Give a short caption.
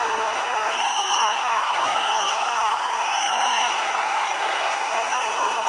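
Large indoor crowd of cage-fight spectators yelling and cheering without a break.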